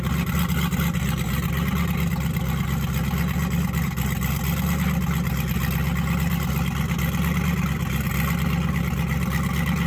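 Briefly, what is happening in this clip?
Supercharged engine of a Checkmate power boat idling steadily with a low, even note.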